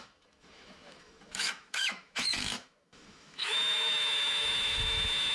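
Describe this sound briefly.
Cordless drill with a thin bit drilling pilot holes in timber boards to keep the wood from splitting.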